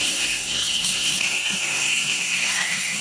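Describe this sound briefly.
Electric angle grinder with a sanding disc running against wood, a steady high whine over the rasp of the sanding.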